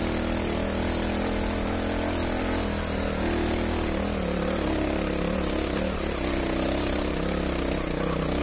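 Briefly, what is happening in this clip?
Trial motorcycle engine running at low revs on a trail climb, its pitch rising and falling with the throttle, over a steady hiss.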